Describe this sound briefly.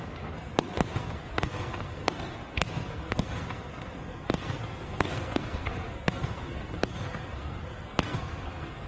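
Aerial firework shells of a starmine finale bursting in a rapid, unbroken barrage.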